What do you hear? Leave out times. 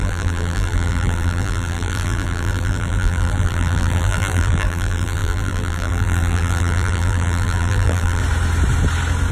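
Gentec GE970 hydraulic plate compactor vibrating a wooden pile down into the bottom: a steady low mechanical hum and rumble.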